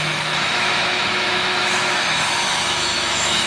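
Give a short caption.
Table saw running steadily while a board is pushed through the blade, ripping wood.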